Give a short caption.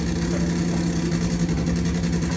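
Nitro Funny Car engine idling steadily with a fast, even pulse, heard through a television's speakers.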